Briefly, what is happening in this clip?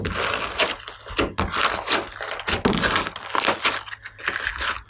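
Glossy slime with glitter and beads mixed in, squished, stretched and pressed by hand: irregular bursts of wet clicks, crackles and pops.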